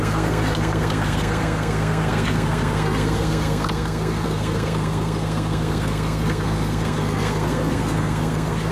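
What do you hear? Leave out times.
Diesel engine of a heavy earthmoving machine running steadily.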